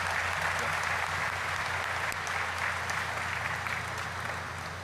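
Audience applauding, dying away toward the end, with one sharp click about two seconds in.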